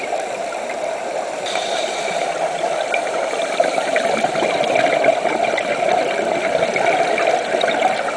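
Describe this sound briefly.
Underwater ambient sound.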